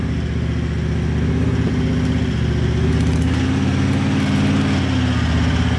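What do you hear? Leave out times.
A four-wheel drive's engine running hard under load on a rutted hill track.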